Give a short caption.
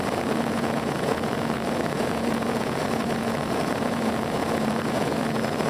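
Steady cabin noise inside an Embraer EMB-145 regional jet on its landing approach: the rush of airflow and the drone of its two rear-mounted Rolls-Royce AE 3007 turbofans, with a low hum that pulses gently.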